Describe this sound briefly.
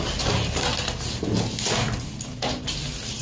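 Cardboard sleeves and paper packaging rustling and scraping as LCD writing pads are slid out of them, in short scattered strokes with light knocks.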